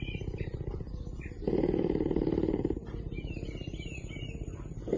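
Cougar purring, a steady fine rattle that swells louder for about a second every three to four seconds.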